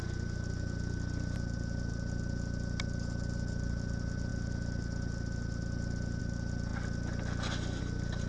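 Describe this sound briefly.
Car engine idling with a steady low hum and a thin high whine, broken by a couple of sharp clicks.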